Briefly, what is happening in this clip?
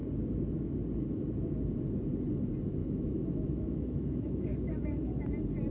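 Steady jet-airliner cabin noise, a loud low roar of engines and airflow heard from a window seat. Faint, unintelligible voices come and go beneath it.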